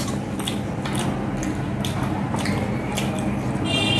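Close-up chewing and wet, squishy mouth sounds of people eating chilli chicken and paratha, with many small sharp clicks, over a steady low hum.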